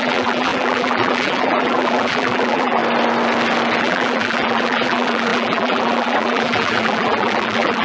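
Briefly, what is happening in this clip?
Electric RC model airplane's motor and propeller in flight, heard from a camera on the wing: a steady hum under loud rushing wind noise.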